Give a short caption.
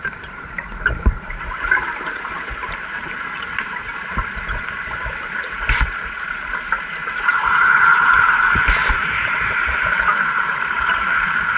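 Underwater sound picked up by a diver's camera.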